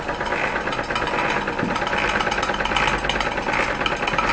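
Bowman M101 model stationary steam engine running steadily, its exhaust chuffing in a rapid, even beat.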